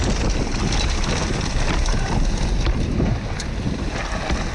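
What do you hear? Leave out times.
Downhill mountain bike ridden fast over a dirt trail, heard from a camera on the rider: wind buffeting the microphone, knobby tyres on dirt and gravel, and the bike rattling over bumps.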